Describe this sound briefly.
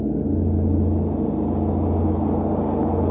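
Large Paiste gong ringing on after a single padded-mallet strike: a deep low hum that throbs and wavers under a steady shimmer, fading only slowly.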